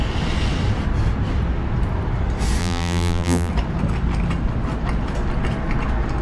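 Chewing a mouthful of fusilli cream pasta with crisp napa cabbage, with irregular crunching and a few faint clicks.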